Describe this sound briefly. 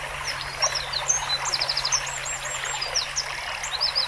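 Small birds chirping and trilling again and again over a steady rush of flowing water.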